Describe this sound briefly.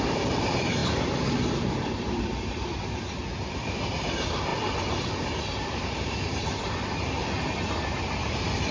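Passenger train of double-decker coaches hauled by a WAP7 electric locomotive rolling past on the near track, the wheels clattering over the rails.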